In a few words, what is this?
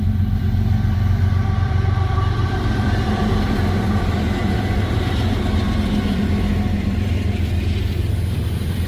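freight train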